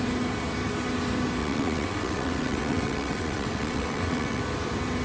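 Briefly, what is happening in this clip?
Hydraulic baler's electric motor and pump running with a steady hum.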